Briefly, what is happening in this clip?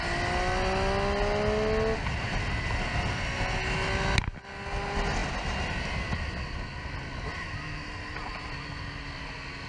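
Triumph Street Triple R's three-cylinder engine accelerating through the gears on track, its pitch rising in repeated runs between shifts, over a steady rush of wind noise.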